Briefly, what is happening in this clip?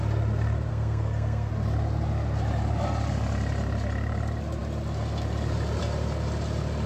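Tractor diesel engine running steadily while driving a tractor-operated mobile shredder through standing plants.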